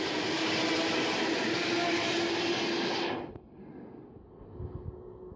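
ER9T electric train carriages running past close by, with loud wheel-and-rail noise and a steady hum. The noise cuts off abruptly about three seconds in, leaving a much quieter rumble with scattered low thumps.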